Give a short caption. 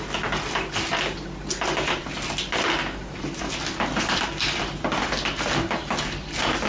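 Lemon halves being twisted and pressed by hand on a plastic citrus juicer: irregular squelching and scraping of rind against the plastic reamer, with a few sharper knocks.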